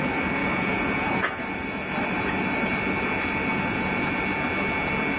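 Steady drone of running machinery: a broad hum with several constant whining tones over it, and a few faint clicks about one, two and three seconds in.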